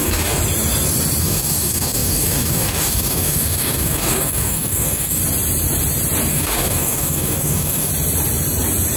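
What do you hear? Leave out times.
Stationary sawmill steam engine running: a steady steam hiss over a low rumble.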